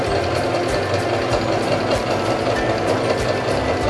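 Electric sewing machine stitching a straight running stitch at a slow, steady pedal speed, its needle strokes clicking evenly about three times a second over the motor's hum.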